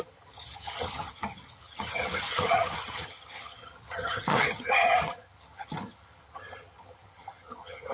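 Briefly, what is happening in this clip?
Wheels with their tires being shoved into the back of a truck: scraping and knocking.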